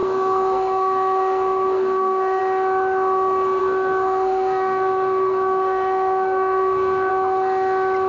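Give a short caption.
DJI Inspire 1 quadcopter's motors and propellers whining at a steady pitch as it climbs.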